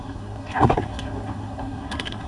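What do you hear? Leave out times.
Small battery-powered bait-bucket aerator pump humming steadily.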